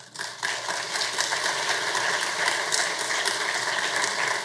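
Audience applauding, a dense patter of many hands clapping that swells within the first half second and then holds steady.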